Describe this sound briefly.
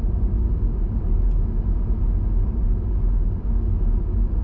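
Steady low rumble of a diesel car's engine and tyres, heard from inside the cabin while driving on a motorway.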